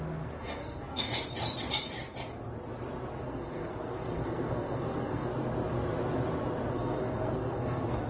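A few sharp metal clinks of tools against the steel forge, then a forge blower driving air into the charcoal fire, a steady rushing whir that builds and holds.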